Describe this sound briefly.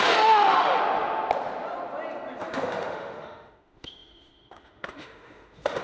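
Skateboard clacking on a concrete floor in a large, echoing hall: a few sharp clacks.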